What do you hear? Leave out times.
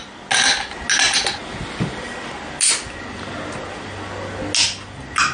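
Ice cubes dropped into a can-shaped drinking glass, about a dozen sharp ringing clinks in quick succession.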